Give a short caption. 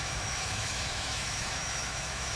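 Class QJ steam locomotives standing in a depot.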